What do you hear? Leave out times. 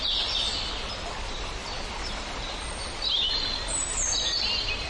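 Rainforest ambience: many birds calling in scattered clusters of short high chirps and downward-sliding notes, over a steady background hiss.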